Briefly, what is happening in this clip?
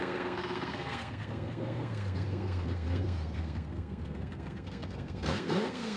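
Ford mega mud truck's V8 on open headers, loud, revving up and down over and over as it drives.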